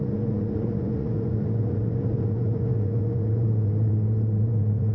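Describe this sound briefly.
Turboprop engine and propeller in flight, heard from inside the passenger cabin: a loud, steady drone with a deep constant propeller hum and a layer of airflow noise over it.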